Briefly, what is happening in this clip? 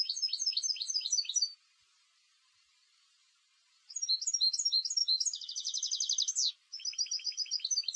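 A competition European goldfinch singing.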